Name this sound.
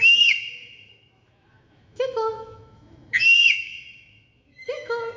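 lory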